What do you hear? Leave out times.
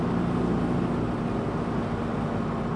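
Tractor-driven grain bag extractor running steadily as it empties a grain storage bag, its auger conveying the grain up into a semi's grain trailer, over the tractor's engine. A steady low hum runs throughout.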